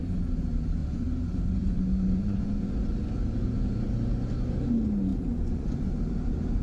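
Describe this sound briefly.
VW T25 camper's swapped-in TDI turbodiesel engine accelerating hard through the gears, heard from inside the cab.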